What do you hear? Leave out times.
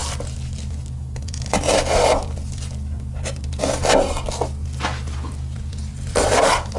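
Boiled potatoes being mashed with a wire potato masher in a glass bowl.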